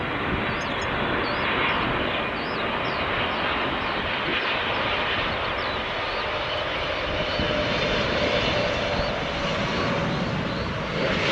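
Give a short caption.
Boeing 777-300 jet engines running with a steady rush.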